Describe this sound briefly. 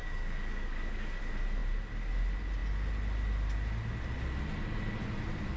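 Mercedes-Benz city bus driving, heard from the driver's seat: steady low engine and road rumble with a thin, constant high whine on top.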